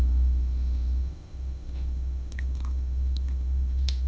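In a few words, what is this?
keyboard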